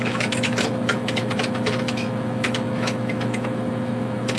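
Typing on a TRS-80 Model 12 keyboard: irregular runs of key clicks with short pauses, over a steady low hum.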